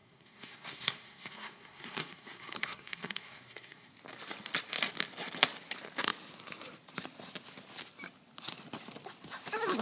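Nylon fabric of a pop-up mesh pet tent rustling and crinkling as a small dog scrambles about in it and a hand plays with it, with irregular scratches and clicks, busier from about halfway. A short pitched sound comes near the end.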